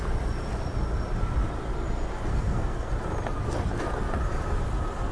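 Vehicle and road-traffic noise: engines running with a steady, loud low rumble.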